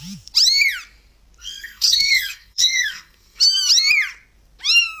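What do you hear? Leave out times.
Very young kittens meowing over and over.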